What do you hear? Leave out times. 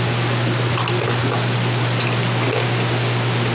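Eating a chocolate-dipped ice cream cone.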